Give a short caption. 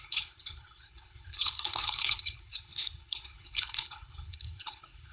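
Irregular crackling and rustling handling noises.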